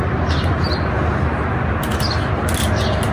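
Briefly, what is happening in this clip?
Cordless drill running into pine 2x4 boards in bursts.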